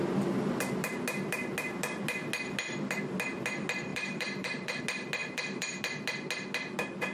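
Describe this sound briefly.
Hand hammer forging a hot 1095 steel knife blade on an anvil.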